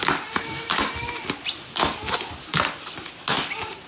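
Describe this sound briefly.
Trading cards in rigid plastic top loaders set down one after another on a hard tabletop.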